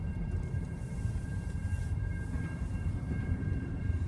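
Diesel locomotive running low and steady at a grade crossing, heard from inside a car. Above it the crossing bell rings in high, steady tones.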